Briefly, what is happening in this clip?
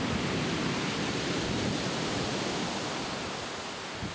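Surf on a shingle beach.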